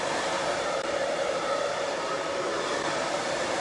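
Handheld hair dryer running steadily, a continuous rush of air with a faint hum, blowing through hair wound on a round brush.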